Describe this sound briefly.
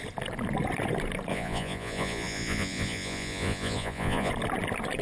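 Scuba diver's regulator breathing.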